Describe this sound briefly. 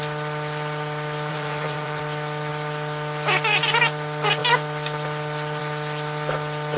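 Steady electrical buzzing hum with a stack of evenly spaced overtones, the kind of hum a faulty microphone setup puts on a recording.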